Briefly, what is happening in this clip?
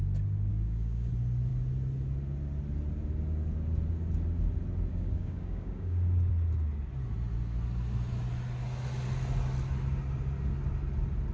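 Car engine and tyre noise while driving.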